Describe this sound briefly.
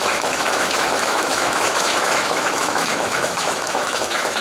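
Audience of schoolchildren applauding: dense, steady hand-clapping that starts abruptly.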